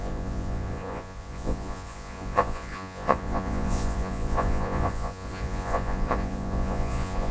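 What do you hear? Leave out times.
Car heard from inside the cabin driving over a rough, potholed road: a steady low engine and road rumble with repeated sharp knocks and rattles as it jolts over bumps.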